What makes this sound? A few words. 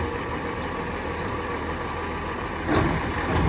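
backup alarm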